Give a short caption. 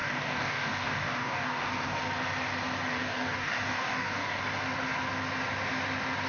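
Diesel-electric freight locomotives running under power at speed, a steady engine drone with a faint whine, blended with the road and wind noise of a vehicle pacing alongside.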